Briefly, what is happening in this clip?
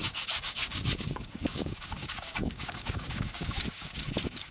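Sanding block scrubbed rapidly back and forth across a cloudy plastic headlight lens, dry-sanding off the UV-damaged, yellowed outer layer. There are a few short breaks in the strokes.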